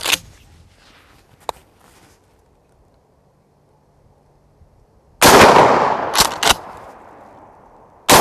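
Two 12-gauge pump-action shotgun blasts firing rifled slugs, about three seconds apart, each with a long fading echo. Between them the pump is racked back and forward in two quick sharp clacks, and a few light clicks of handling come before the first shot.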